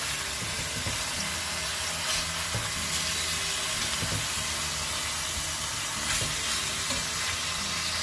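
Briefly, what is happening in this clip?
Marinated beef chunks searing in hot lard in a stainless-steel pot.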